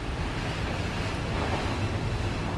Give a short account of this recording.
recorded during heavy storm on a hotel balcony. building across the street is a parking lot. There are a lot of metal sheets and wires. Wind bending the sheets and roofing of the parking lot as well as swooshing in the wires. (roland r-07)